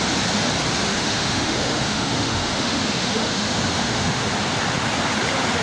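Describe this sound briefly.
A small river running over rocks, a steady rushing hiss.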